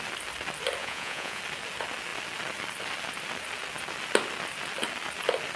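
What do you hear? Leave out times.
White foam held in the mouth close to a clip-on microphone, fizzing and crackling: a steady hiss dotted with small sharp pops.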